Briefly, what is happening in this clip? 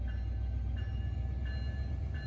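Metrolink diesel locomotive idling at the platform with a steady low engine rumble.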